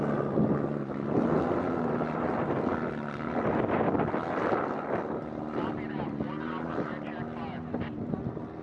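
Off-road race buggy's engine running hard under load as it pulls away through deep sand, its pitch rising and falling with the throttle. It grows gradually fainter over the second half as the car climbs away.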